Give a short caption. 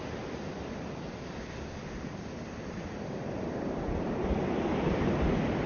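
Ocean surf.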